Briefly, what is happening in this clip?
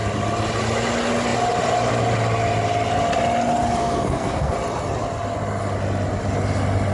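Audi A6 C5 2.8 Quattro's V6 petrol engine revving under load as the car drives through deep mud, wheels churning.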